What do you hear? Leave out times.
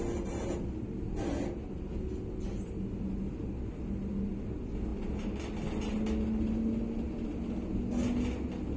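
Interior running noise of a 1963 PaFaWag EN57 electric multiple unit: a steady low rumble with a faint whine that slowly rises in pitch as the train speeds up. Occasional short knocks come from the wheels passing over rail joints.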